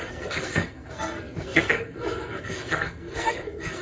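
Feet landing on an exercise mat in switch lunges done with dumbbells: short thuds about once a second.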